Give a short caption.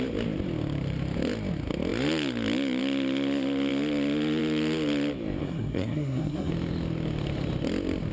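2013 Suzuki RM-Z450's single-cylinder four-stroke engine ridden hard around a dirt track. It revs up and backs off over and over.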